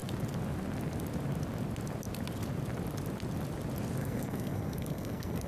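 Outdoor ambience: a steady low rumble with scattered faint crackles and ticks.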